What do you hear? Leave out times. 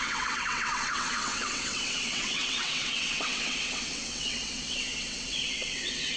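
Many birds chirping and singing together in a dense, continuous chorus of short overlapping calls and trills.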